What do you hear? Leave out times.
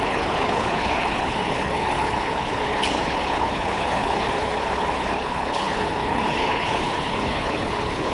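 Indoor racing kart's motor heard from on board at speed, a continuous whine whose pitch rises and falls gently through the laps, over a dense rumble of running noise.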